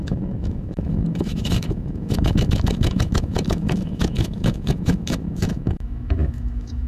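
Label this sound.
kitchen knife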